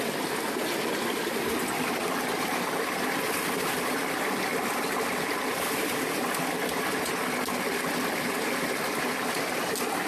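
A stream running steadily, with a few sharp clicks from handling things close by, scattered through the second half.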